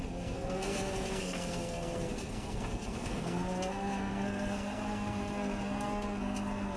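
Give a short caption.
Turbocharged Subaru flat-four engine heard from inside the cabin, driven hard on ice, its revs climbing and dropping again and again as the driver works the throttle through the course.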